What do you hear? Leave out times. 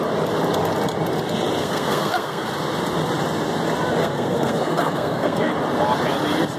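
Indistinct voices and chatter over a steady noisy wash of waves breaking on the shore.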